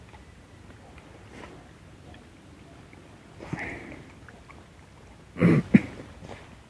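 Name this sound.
dog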